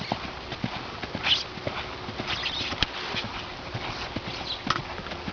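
Hoofbeats of a ridden Haflinger mare cantering on grass: dull beats in an uneven rhythm. A few short hissy noises stand out over them, the loudest a little under one and a half seconds in.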